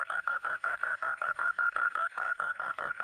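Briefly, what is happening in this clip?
Asian common toad giving its long, rapid pulsed trill at a steady pitch, the male's call for a mate.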